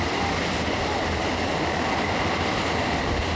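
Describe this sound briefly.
A pack of racing karts' engines running together, heard from a distance as one steady drone that grows slowly louder as the pack comes closer.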